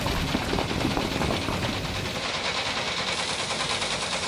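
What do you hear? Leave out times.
Small electric motors running a miniature conveyor belt and vibrating sieve, with a steady dense rattle of pebbles and sand shaking over the mesh. The mix of the noise shifts several times.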